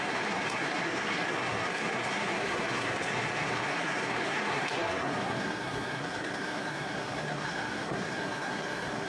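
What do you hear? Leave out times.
Clausing Colchester Mascot 1600 engine lathe's headstock running its spindle at 370 RPM with a steady gear noise.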